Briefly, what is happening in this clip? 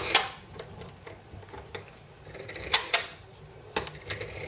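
Hand tools and small metal engine parts clinking and tapping against each other on a workbench.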